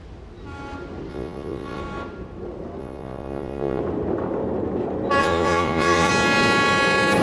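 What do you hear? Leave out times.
Train horn sounding over the low rumble of an approaching locomotive: two short blasts.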